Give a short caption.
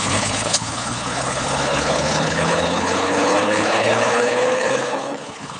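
Classic sports cars pulling away one after another.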